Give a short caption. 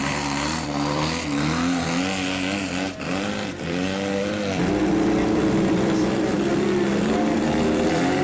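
Racing powerboat engine running at high revs.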